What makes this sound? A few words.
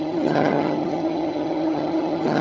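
CNC lathe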